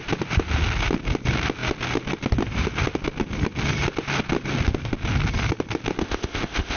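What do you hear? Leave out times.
Fireworks display: a steady low rumble of launches and bursts with a few wavering tones.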